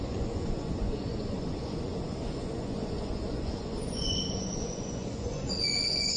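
Flying Ranee Express passenger train running with a steady rumble of wheels on track. About four seconds in, a high-pitched wheel squeal sets in, growing strong near the end.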